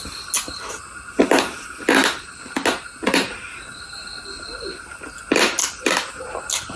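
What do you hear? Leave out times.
Close-miked mouth sounds of eating: wet chewing and lip-smacking clicks of rice and duck curry, coming irregularly with several louder smacks.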